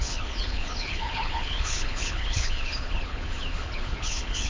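Many wild birds chirping and calling, with short high-pitched pulses in between and one low three-note call about a second in, over a steady low rumble.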